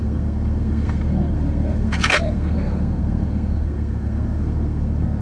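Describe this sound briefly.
Inside the cabin of an MKV Toyota Supra.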